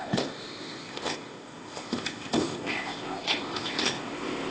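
Wires strung between screws on a homemade wooden-bat noise instrument being plucked and pulled, giving irregular metallic clicks and short twangs.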